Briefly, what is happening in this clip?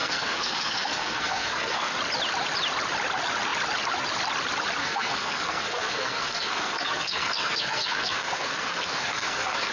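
Steady outdoor background hiss with birds chirping now and then, including a couple of quick chirping trills.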